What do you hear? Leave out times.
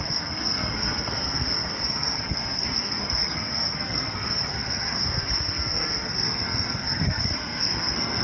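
Steady, high-pitched chirping chorus of night insects that never lets up, over a faint low rumble with a few soft knocks.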